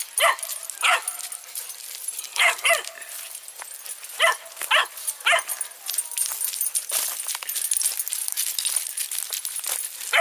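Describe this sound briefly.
A dog barking in short groups of two or three barks, about ten barks in all.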